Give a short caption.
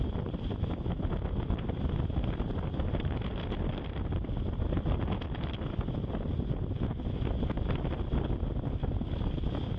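Wind buffeting the microphone over the wash of choppy water around a moving sailboat, with a steady thin high whine running under it.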